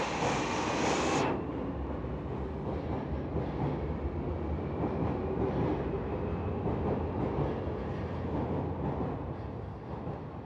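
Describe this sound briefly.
JR Kyushu 305 series electric train pulling out of the station and accelerating past.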